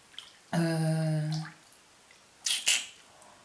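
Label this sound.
woman's voice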